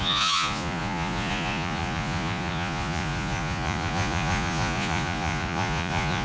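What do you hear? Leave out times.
Single-cylinder diesel engine of a homemade rice-milling vehicle running steadily with an even, fast beat as the vehicle drives slowly past, growing louder as it comes near.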